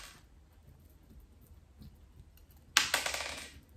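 Small top-dressing stones clicking and rattling as fingers push them into place around succulents in a pot: a short rattle at the start, then a louder clatter of many small clicks about three seconds in.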